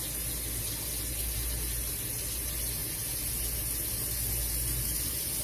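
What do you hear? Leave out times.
Steady, unchanging rushing noise with no separate events in it.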